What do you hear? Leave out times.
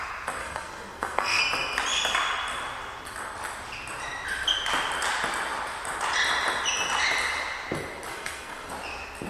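Table tennis rallies: the celluloid-type ball clicking sharply off the bats and the table in quick back-and-forth runs, with short pauses between points.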